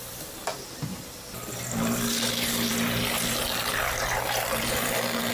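Water running and splashing, like a tap or rinse nozzle, with a steady machine hum underneath, starting about two seconds in. Before that it is quieter, with a couple of light knocks.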